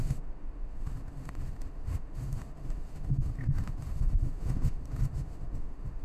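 Microphone rubbed against a man's beard stubble: scratchy rustling with irregular low thumps of handling noise.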